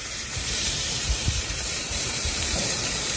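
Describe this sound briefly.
Chicken pieces sizzling steadily on a hot Blackstone flat-top griddle.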